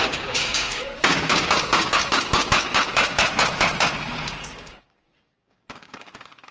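Rapid rifle fire: strings of sharp shots at about five a second, echoing off hard walls. It cuts off abruptly about four and a half seconds in; a second later fainter rapid shots start again.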